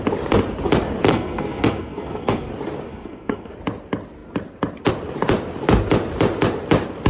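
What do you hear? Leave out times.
Fireworks going off in quick succession: a steady run of sharp bangs and cracks.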